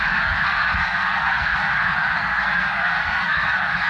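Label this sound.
goose flock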